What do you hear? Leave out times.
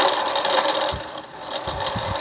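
Singer 968 portable sewing machine running fast on its electric motor, spinning the bobbin winder to fill a bobbin with thread.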